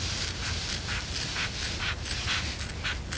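Curved appliqué scissors trimming vinyl: faint, irregular crisp snips.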